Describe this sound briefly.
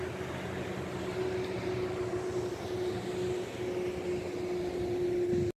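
Motorboat engine running as the boat speeds past on the river: a steady hum with water and wind noise that builds slowly.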